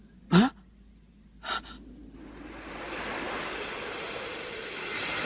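Two short gasps, then a rushing noise that swells steadily louder over the last few seconds.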